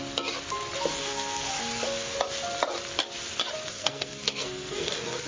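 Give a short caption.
Chili, garlic and lemongrass sizzling in hot soybean oil in a wok, with a metal spatula clicking and scraping against the wok as it is stirred.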